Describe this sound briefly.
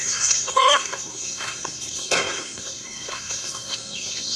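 Chickens clucking softly.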